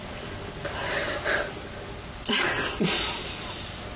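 Soft, breathy stifled laughter: a faint exhale about a second in, then a sharper laughing breath at about two and a half seconds and a short catch in the voice half a second later.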